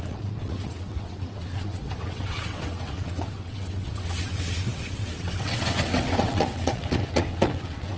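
A boat's outboard motor running steadily underneath. From about five and a half seconds in, a quick rattle of clicks and knocks as a crawfish trap is shaken out onto the aluminium sorting table, with the crawfish spilling onto the metal.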